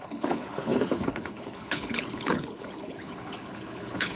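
Water sloshing against the side of a drifting boat, with wind on the microphone and a few scattered sharp clicks and knocks.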